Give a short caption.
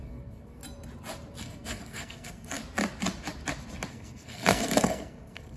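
A large kitchen knife cutting a watermelon on a maple wood cutting board: a run of short crisp crunches and taps as the blade goes through the rind and strikes the board.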